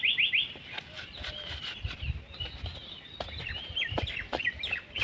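Small wild birds chirping: a quick run of about seven repeated chirps at the start, then scattered calls throughout, over a low outdoor background with a few light clicks of handling.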